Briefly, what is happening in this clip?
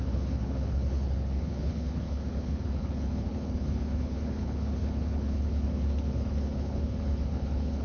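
Engine drone and road noise of a moving vehicle heard from inside it, steady and low.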